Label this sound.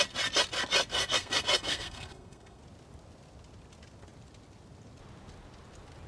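saw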